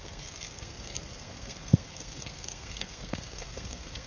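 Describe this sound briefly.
Underwater ambience heard through a waterproof camera housing.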